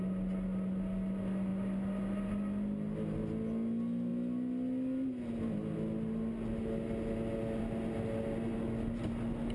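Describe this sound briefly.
Honda Civic Type R (EP3)'s 2.0-litre four-cylinder i-VTEC engine pulling at high revs, heard inside the cabin over tyre and wind noise.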